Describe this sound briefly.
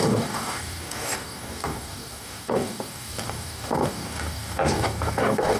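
Irregular metal clanks, knocks and scrapes as a sand-casting flask is opened and steel pliers break up the packed molding sand to dig out a freshly poured lead casting.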